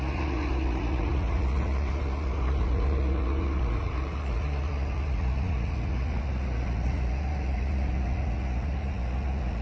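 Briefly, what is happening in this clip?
Caterpillar 14G motor grader's diesel engine running steadily.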